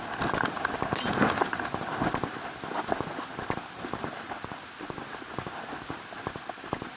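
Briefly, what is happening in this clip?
A hiker's footsteps on a dirt trail, a steady run of short crunching steps.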